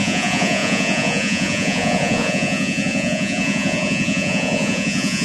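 Injection molding machine running steadily: a dense, fluttering low hum with a thin, steady high whine over it.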